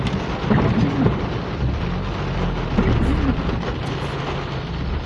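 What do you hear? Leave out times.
Heavy rain falling on a car's windshield and body during a thunderstorm, heard from inside the car, over a steady low rumble.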